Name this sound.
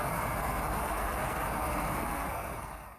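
engine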